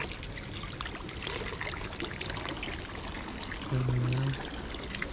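Water running and splashing steadily from a public drinking fountain. About three and a half seconds in, a short hum of a human voice.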